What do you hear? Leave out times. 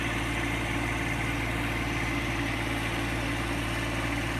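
A John Deere compact tractor's engine running steadily, with a constant low hum.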